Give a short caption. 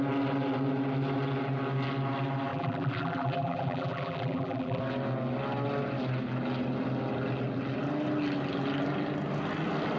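Four propeller-driven aerobatic planes flying in close formation, their piston engines droning together as several steady tones.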